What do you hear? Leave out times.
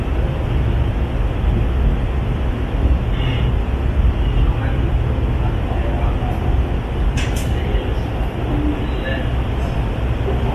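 Interior noise of a Hyundai Rotem metro train car running at speed: a steady low rumble of wheels on rail and running gear.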